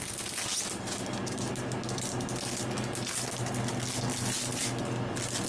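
Plastic trading-card sleeves being pulled out of their box and handled, giving a run of short crinkling, crackling scrapes over a steady low hum.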